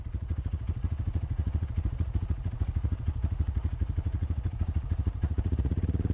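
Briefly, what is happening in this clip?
Bored-up Honda CRF150L single-cylinder four-stroke engine running through a Norifumi Rocket 4 aftermarket exhaust. It idles.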